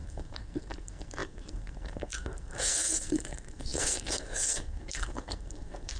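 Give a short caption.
Close-miked eating: biting into and chewing sauce-coated chicken, a string of crunches and sharp mouth clicks with a few louder bites.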